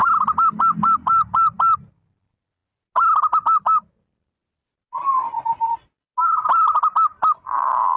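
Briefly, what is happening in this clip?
Zebra dove (perkutut) cooing: loud bursts of rapid, clipped coos on one pitch, several notes in quick succession, with short pauses between the bursts.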